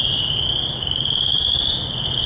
Greentree Pond Spring Peeper, Kirkwood, Missouri, USA - Greentree Pond Spring Peeper
A boisterous spring peeper (chorus frog) in a seasonal pond in Greentree Park.